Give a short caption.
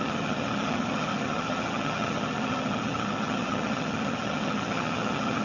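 Paint spray booth's machinery running with a steady, unchanging drone and hum.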